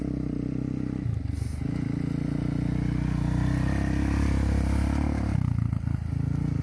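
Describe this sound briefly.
Quad bike engine running and being revved as it is ridden, its pitch rising and falling again and again.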